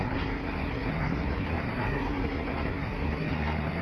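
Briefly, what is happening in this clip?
Commuter electric train running, heard from inside the passenger car: a steady rumble of wheels and running gear with a low, constant hum.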